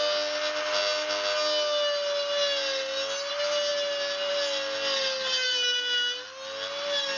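Dremel rotary tool with a small cut-off disc cutting through a thin web on a BMW K100's aluminium fuel tank: a steady motor whine over a hissing grind, its pitch wavering slightly lower at times, with a brief dip in loudness about six seconds in.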